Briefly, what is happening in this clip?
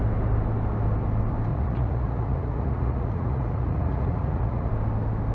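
Lorry engine running steadily at low speed, heard from inside the cab.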